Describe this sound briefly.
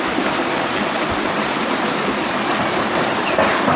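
Wind and sea water rushing and splashing around a sailboat under way.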